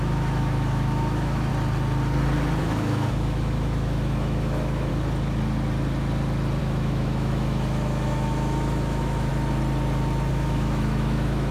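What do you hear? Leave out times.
John Deere 584 riding mower's engine running steadily while it carries a working 25-gallon boom sprayer.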